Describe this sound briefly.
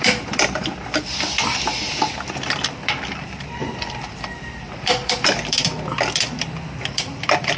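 Metal wrench clicking and clinking against bolts and fittings on the engine as parts are unbolted from the fuel delivery pipe.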